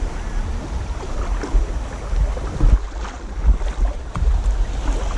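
Wind rumbling and buffeting on the microphone over the rush of a flowing, flood-swollen stream, with a few faint ticks and splashes.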